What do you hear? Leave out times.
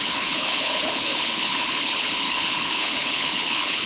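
Log band sawmill running steadily between cuts, a constant machine hum and hiss from its motor and spinning band blade.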